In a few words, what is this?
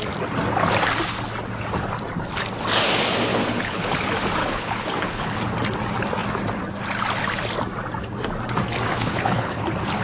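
boat engine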